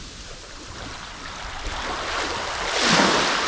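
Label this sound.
sea waves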